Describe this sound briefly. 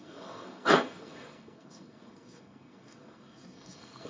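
Handling sounds at a stopped metal lathe: scattered clicks and knocks as hands work at the chuck and the workpiece.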